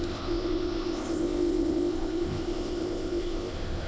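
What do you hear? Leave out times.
Truck-mounted street sweeper at work: the engine and suction fan run with a low rumble and a steady whining tone, under a wash of brushing and sucking noise.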